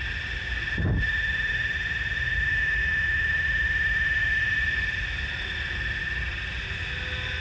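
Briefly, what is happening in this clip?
700-size RC helicopter hovering just above the ground, its motor and rotor making a steady high-pitched whine.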